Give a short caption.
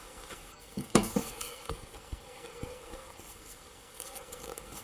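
A camera being handled and set down: a few scattered knocks and clicks.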